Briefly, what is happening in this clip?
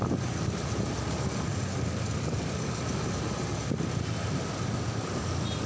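Motorcycle riding through city traffic: steady engine and road noise with wind on the microphone, and a vehicle horn tooting briefly.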